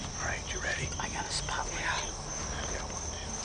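Night insects calling in a steady, high-pitched, unbroken chorus, with quiet whispered voices over it in the first half.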